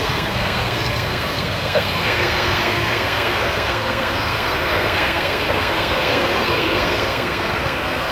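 Jet engines of an Airbus Beluga ST rolling out along the runway after landing, ground spoilers up: a steady, distant rumble and hiss.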